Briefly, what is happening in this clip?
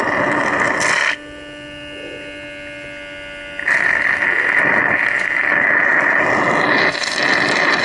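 Small home-made electric suction pump drawing honey out of stingless-bee honey pots through a thin tube.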